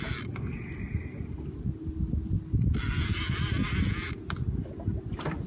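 Heavy-duty sturgeon fishing reel buzzing in two bursts, one just ending at the start and one of about a second and a half about two and a half seconds in, as line works against a large hooked sturgeon. A steady low rumble runs underneath.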